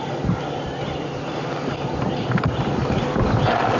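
Female leopard calling for her cubs with hoarse, rasping grunts, a few faint ones and then a louder one near the end.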